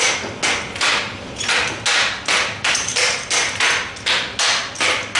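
Hands slapping and gripping a drill rifle in quick, sharp manual-of-arms movements, a fast run of crisp smacks about two to three a second. Each smack is a hard stop of the rifle, the hands slammed onto it.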